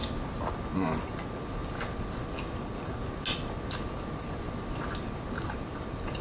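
Close-miked chewing and mouth clicks of someone eating a crunchy hard-shell taco, soft and sporadic, with one louder mouth sound about half a second in.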